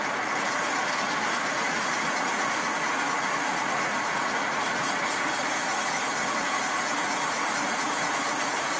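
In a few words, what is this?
boring machine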